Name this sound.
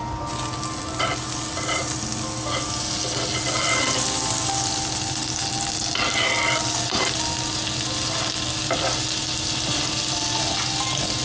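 frying food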